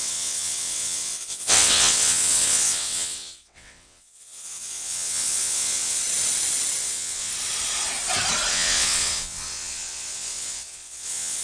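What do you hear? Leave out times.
Rattlesnake buzzing its tail rattle.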